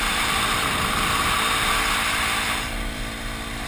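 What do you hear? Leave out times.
Dirt bike engine running at steady revs during a wheelie.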